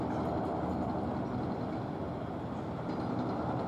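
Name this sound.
engine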